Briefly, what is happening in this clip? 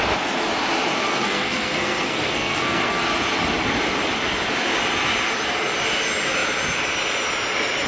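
Twin jet engines of a Boeing 737 freighter running steadily as it taxis onto the runway.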